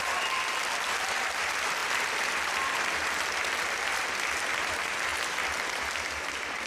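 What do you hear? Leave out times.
Audience applauding, loud and steady.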